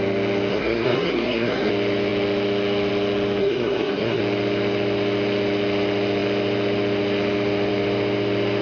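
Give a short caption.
Powered parachute's engine and pusher propeller running steadily in flight.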